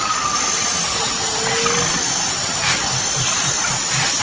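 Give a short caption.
Crickets chirping steadily, a high pulsing trill under everything, with birds calling now and then in rapid trilled phrases and short whistles. A few brief bursts of hiss come and go.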